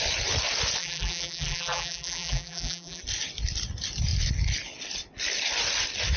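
Thin plastic packaging bag crinkling and rustling loudly as it is pulled open and a windbreaker jacket is drawn out of it, with irregular dull knocks from handling on the table.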